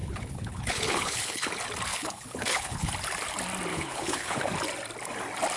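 Water splashing and churning as a large lingcod thrashes at the surface beside the boat.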